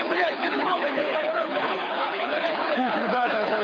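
A crowd of many voices talking and shouting over one another, with no single voice standing out.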